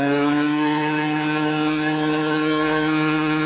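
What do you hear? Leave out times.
Portable fire pump's petrol engine running up to high revs and holding there as it drives water through the attack hoses.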